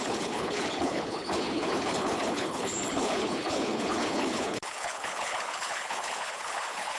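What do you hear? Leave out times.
Railway wagons rolling directly over a microphone set between the rails: loud metallic wheel-on-rail noise with sharp knocks as the wheels pass.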